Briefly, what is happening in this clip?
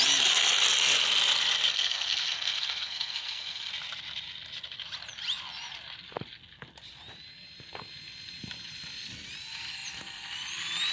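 Electric RC trainer plane's 2830-size 1000KV brushless motor and propeller running at high power, a high-pitched whine.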